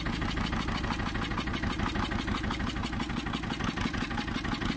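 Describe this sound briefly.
A fishing boat's engine running steadily at low speed with an even, rapid chug.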